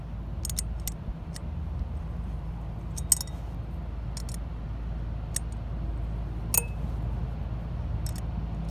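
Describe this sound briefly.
Scattered metallic clicks and clinks of a wrench working two nuts locked together on a Predator 212 Hemi head's intake stud, turning the stud out of the aluminium head.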